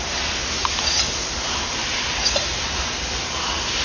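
Steady hiss of background noise, with a few faint light taps from hands handling the metal valve assembly.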